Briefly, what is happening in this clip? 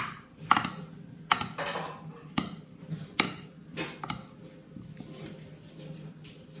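Two metal spoons clinking and scraping against a glass baking dish while stirring a creamy chopped fruit and vegetable salad.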